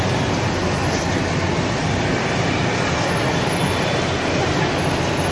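Steady low rumbling street noise from a road of slow-moving cars, with no single sound standing out.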